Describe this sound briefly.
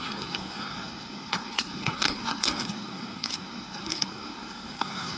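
Steel knife blade shaving thin strips of wood off a stick laid on a wooden chopping stump, cutting tinder shavings: sharp wooden knocks and clicks in irregular clusters, with soft scraping between.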